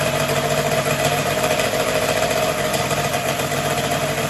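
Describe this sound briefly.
Polaris 440 Supersport snowmobile's two-stroke engine running loud through an exhaust pipe whose baffle has burned out.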